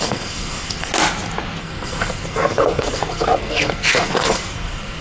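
A hardcover book being handled: one sharp tap a little over a second in, then a run of short paper rustles and clicks as the book and its dust jacket are opened and moved.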